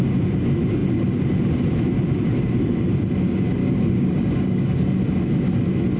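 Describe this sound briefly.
Steady cabin noise inside a Boeing 737-800 in flight: the wing-mounted CFM56-7B turbofan's even drone and the rush of air past the fuselage, with a steady low hum and a faint high whine that don't change.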